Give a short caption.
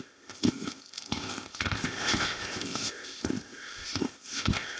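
Handling and movement noise of rock samples in work-gloved hands, with footsteps on gravelly ground: rustles and scrapes with scattered clicks and a few sharper knocks. A faint steady high tone comes and goes.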